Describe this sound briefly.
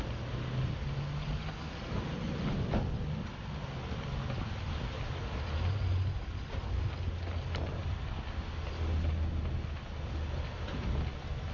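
Petrol running from a fuel-station pump nozzle into a boat's deck filler: a steady low rumble and hum under a rushing hiss.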